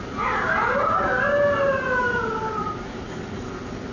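A young German Shepherd howling, husky-style: one long call that starts about half a second in, rises in pitch, then slowly falls and fades out about three seconds in.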